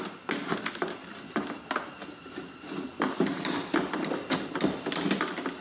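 Irregular plastic clicks and knocks of a Dodge Journey front door's inner module panel being pulled and worked loose from its holders, still caught at the rear by the door lock actuator.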